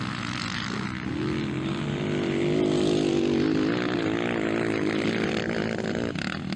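Motocross bike's single-cylinder engine revving up and down as the rider works the throttle through a dirt-track turn, the revs climbing about halfway through.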